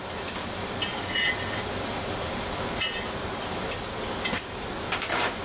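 Small metal clinks and clicks as brittle sealing rings are worked off an Evinrude/Johnson 60-degree V6 outboard crankshaft by hand. One clink rings briefly about one and a half seconds in, a sharp click comes about three seconds in, and a quick run of clicks comes near the end, over a steady shop hum.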